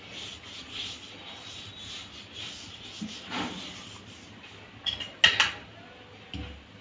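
Hand spreading ghee over a rolled-out round of maida dough on a wooden board: faint soft rubbing, with a few light clicks about two-thirds of the way in.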